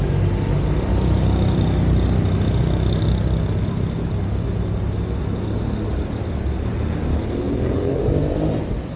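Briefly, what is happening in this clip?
Street traffic.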